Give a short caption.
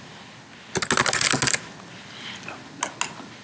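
Computer keyboard keystrokes with a few single clicks.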